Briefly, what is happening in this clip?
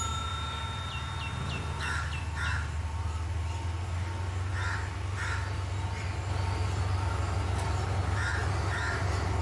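Sri Lanka Railways Class W3 diesel locomotive running as it approaches, a steady low rumble that grows louder throughout.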